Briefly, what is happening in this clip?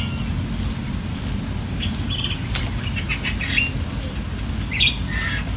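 Birds chirping in short, high calls.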